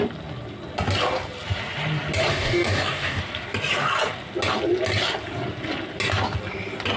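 A flat metal spatula stirs chicken and potato curry in an aluminium kadai, scraping and clicking against the pan at an uneven pace. Under it is a low sizzle: the curry has cooked down nearly dry and is frying in its oil.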